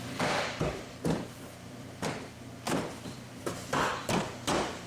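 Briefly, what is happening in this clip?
A run of sharp knocks and thumps as the Honda Odyssey's plastic rear-quarter interior trim panel is struck by hand to snap its clips home.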